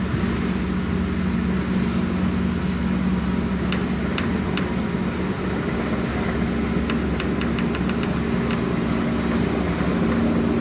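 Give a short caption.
Tugboat's diesel engines droning steadily as it runs at speed, a low hum with a deep rumble underneath, and a few faint short ticks scattered through.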